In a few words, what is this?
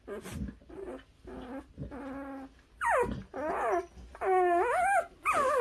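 puppy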